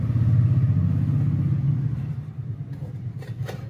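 Steady low rumble of an idling engine that fades about two seconds in, with a few light clicks near the end.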